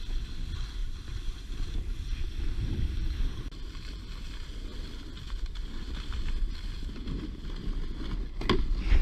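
Snowboard sliding and scraping over groomed snow, with a steady rush of wind and a low rumble on the action camera's microphone. Near the end come several sharp knocks and a louder scrape as the board lands hard on the snow.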